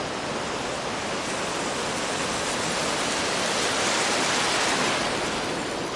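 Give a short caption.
Shallow surf washing over a sandy beach.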